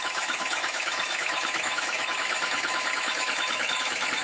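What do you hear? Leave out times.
PM Research No. 3 flame-licker (vacuum) model engine running steadily at speed and belt-driving a model four-stamp gold battery stamper: a rapid, even mechanical clatter of the engine's valve gear and the stamps lifting and dropping.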